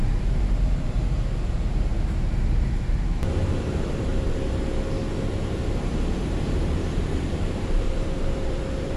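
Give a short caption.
New Flyer city bus heard from on board, its engine and drivetrain running with a low rumble and road noise, the engine pitch shifting as it pulls away.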